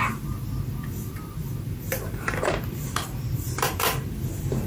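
Light clicks and taps of a Samsung SSD and its external USB drive enclosure being handled and fitted together, a handful of them, the sharpest two in quick succession about four seconds in, over a low steady hum.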